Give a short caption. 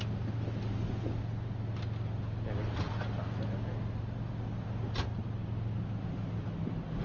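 A vehicle engine idles steadily, a constant low hum, under scattered sharp clicks and knocks as a kinetic recovery rope and soft shackle are handled in a pickup bed.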